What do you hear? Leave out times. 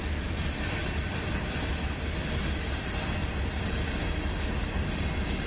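Freight cars of a Union Pacific manifest train rolling past: a steady, loud rumble of steel wheels on rail.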